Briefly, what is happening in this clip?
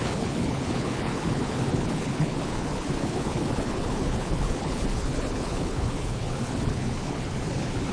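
Thunderstorm: steady rain with thunder.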